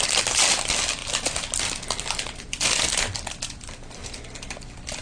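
A plastic Bear Paws snack wrapper crinkling as it is handled and opened, with dense crackling loudest about half a second in, thinning to scattered crackles in the second half.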